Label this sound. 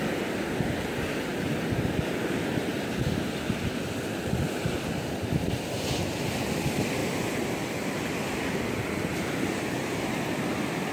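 ocean surf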